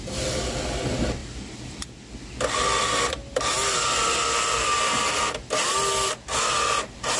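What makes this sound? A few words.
mirror motor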